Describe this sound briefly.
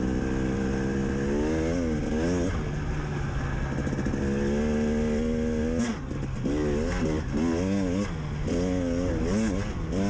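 Off-road dirt bike engine being ridden, its pitch climbing and falling again and again with throttle and gear changes, with a couple of brief drops in level along the way.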